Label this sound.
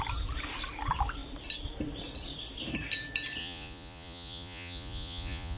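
pouring water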